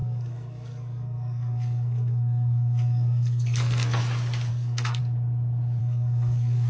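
A steady low electrical hum fills the small bathroom. Around three and a half to five seconds in, a shower curtain rustles and is pulled aside.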